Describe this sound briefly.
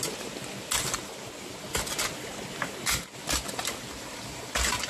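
Hand tool striking repeatedly.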